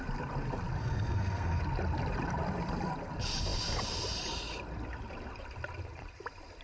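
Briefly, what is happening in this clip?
Scuba divers breathing through their regulators underwater.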